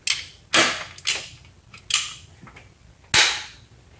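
About five sharp, irregularly spaced snapping clicks from a wrench and head bolt, as the cylinder head bolts of a 1.6 N16 engine are turned through a 90-degree angle-torque stage.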